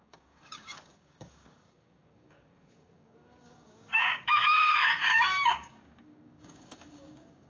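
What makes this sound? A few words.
rooster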